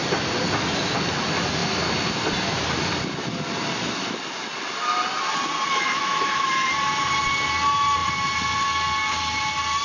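Heritage passenger carriages rolling past on the rails with wheel clatter. About halfway through, a steady high-pitched squeal in several tones sets in, holds, and drifts slightly upward.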